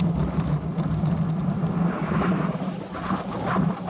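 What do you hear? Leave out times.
Wind rumbling and buffeting on the microphone of a handlebar-mounted camera on a moving road bike, with road rumble and small rattles, rising and falling unevenly.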